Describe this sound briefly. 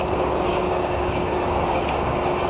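Kubota DC93 diesel combine harvester cutting and threshing rice.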